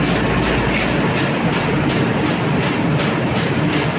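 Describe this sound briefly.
CHM-1400 four-reel paper sheeter running steadily, sheeting 65 gsm offset paper: a continuous mechanical noise with a fast, regular clicking through it.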